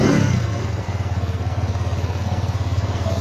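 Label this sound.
motorcycle engine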